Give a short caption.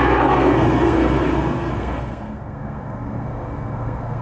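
Four-engine C-130 Hercules turboprop passing overhead.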